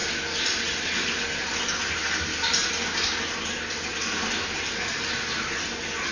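Steady rush of running water, like a tap filling a bathtub.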